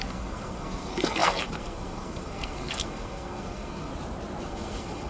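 Shallow water sloshing and gurgling around a submerged camera, heard muffled and steady, with brief splashes about a second in and again near three seconds.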